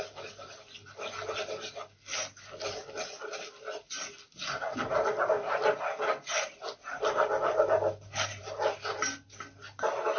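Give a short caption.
Wooden spoon scraping and stirring a butter-and-flour roux around a nonstick saucepan in quick, rhythmic rasping strokes, with short pauses; this is the flour being cooked in the butter for a béchamel sauce.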